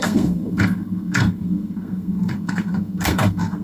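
Light plastic clicks and knocks as a brick-built model railway coach is handled, set down on plastic track and coupled to the coaches in front. The loudest click comes near the end, over a faint steady low hum.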